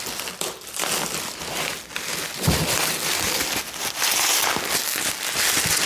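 Packaging wrap crinkling and crackling as it is cut open and pulled off a boxed set of gym bars, with a few sharp clicks and knocks along the way.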